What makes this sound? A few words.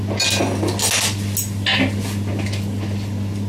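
kitchen utensils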